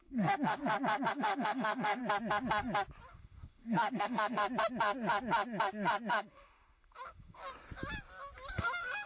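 Geese honking: two long runs of rapid, evenly spaced honks, about six a second, then scattered, looser honks near the end.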